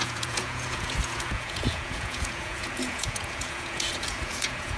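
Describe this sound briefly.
Hands handling a bundle of wires and their connectors in a wiring harness, with scattered small clicks, knocks and rustles, over a steady low hum.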